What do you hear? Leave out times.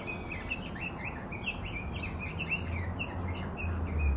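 Birds chirping in a quick, continuous run of short high calls over steady low background noise.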